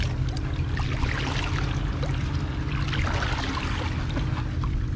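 Water splashing against the side of a boat as a redfish, held by the tail, is shaken back and forth in the water to revive it for release. Under it runs a steady low rumble.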